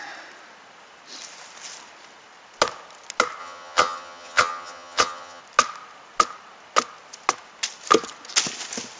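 Bark River Sahara knife chopping into a green sapling: about ten sharp, evenly spaced strikes, close to two a second, each with a short ringing tone, followed near the end by a brief crackle of wood.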